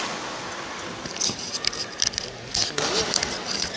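Indoor badminton hall between rallies: faint steady hall noise with about six short, sharp, high-pitched ticks and squeaks over the second half.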